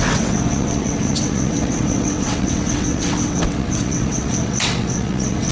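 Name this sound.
chirping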